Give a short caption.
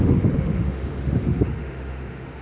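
Wind buffeting the microphone.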